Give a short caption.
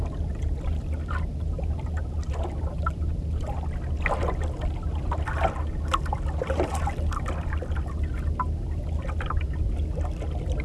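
Sea water splashing and sloshing against the hull of a small fishing boat in irregular small splashes, over a steady low rumble and hum.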